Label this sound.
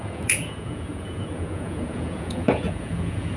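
nail clipper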